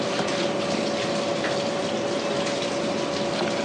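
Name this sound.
kitchen noise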